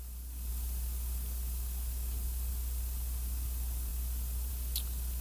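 Steady low electrical hum with hiss from the sound system, the hiss getting louder just under a second in. A brief faint click about five seconds in.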